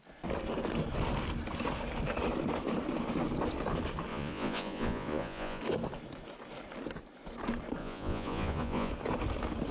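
Fezzari Wasatch Peak mountain bike riding down rough, rocky singletrack: tyres rolling and crunching over loose rock, with frequent sharp rattles and knocks from the bike as it bounces over the rubble.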